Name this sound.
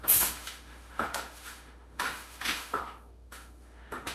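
high heels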